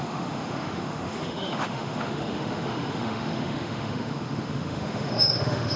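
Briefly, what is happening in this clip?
Background voices of people talking over a steady low vehicle hum.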